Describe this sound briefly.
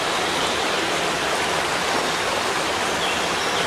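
Waterfall pouring steadily with an even rushing noise, while small birds chirp faintly now and then over it.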